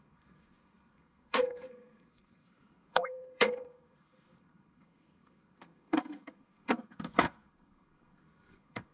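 Glass canning jars being handled and set down: three sharp clinks that ring briefly, about one and a half, three and three and a half seconds in, then a quick run of lighter knocks a little past the middle and one more near the end.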